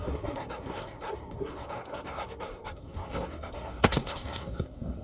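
A dog panting quickly and evenly close by, with one sharp click about three-quarters of the way through.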